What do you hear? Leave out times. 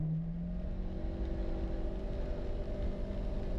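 Turbocharged 1.6-litre four-cylinder engine of a Toyota Corolla AE92, heard from inside the cabin, pulling through the gears. Its pitch climbs and falls back several times with the shifts.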